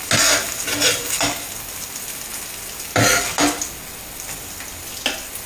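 Serving utensil clinking and scraping against a frying pan and plate as cooked ravioli are lifted out and plated: several short, separate clatters.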